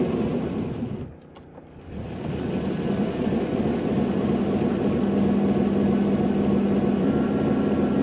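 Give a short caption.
Narwal Freo robot mop washing its mop pads in its base station: a steady mechanical hum from the motors.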